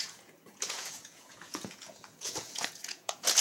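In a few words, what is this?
chip bag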